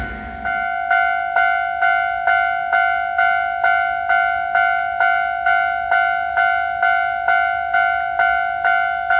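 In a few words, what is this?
level crossing bell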